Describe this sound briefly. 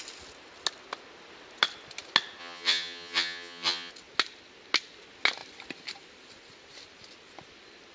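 Firewood being chopped and split with a Skrama, a large chopping knife.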